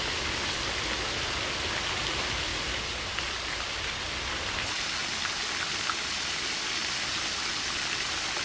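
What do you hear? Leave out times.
Steady rain falling.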